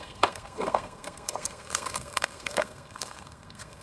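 A plastic toddler push-walker toy clattering over a concrete sidewalk as it is pushed: a run of irregular sharp clicks and clacks that stops about three seconds in.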